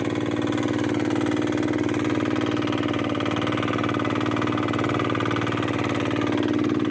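A small fishing boat's engine running with a steady drone.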